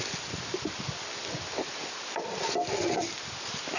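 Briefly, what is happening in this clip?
Hand woodworking on oak: a run of irregular wooden knocks and taps.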